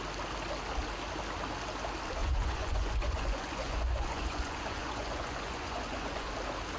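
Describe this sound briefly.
Shallow rocky stream running over stones, a steady rushing babble.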